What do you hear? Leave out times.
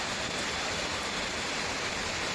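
Heavy rain falling steadily: an even hiss with a few faint ticks.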